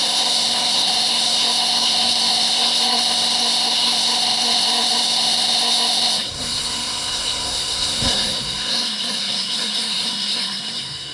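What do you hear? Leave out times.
Two quadcopter motors spinning propellers on a homemade RC airboat: a steady high whine at full throttle.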